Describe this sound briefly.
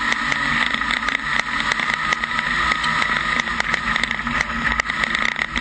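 Modified production speedway car's engine running hard under race load, heard loud and steady from inside the cockpit.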